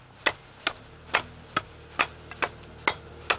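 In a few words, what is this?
wood striking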